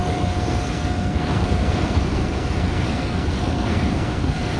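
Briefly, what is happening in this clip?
Car ferry Sound of Seil under way, its machinery giving a steady low hum and a constant high whine.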